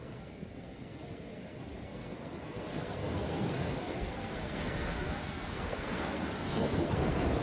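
Sea waves washing onto the shore: the surf swells from about two and a half seconds in and is loudest near the end, then drops away.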